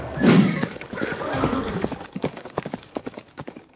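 Galloping horse hoofbeats, a quick irregular run of clops that fades away over about three seconds, with a short horse whinny about half a second in.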